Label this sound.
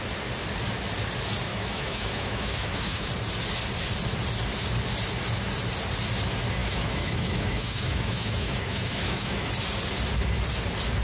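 paint roller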